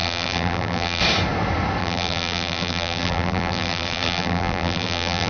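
Breath hissing in repeated puffs, one every second or so with a longer one about one and a half seconds in, as a person blows by mouth into the tube on an airspeed indicator's pitot inlet. The breath pressure inflates the copper aneroid capsule, simulating pitot pressure so the needle rises.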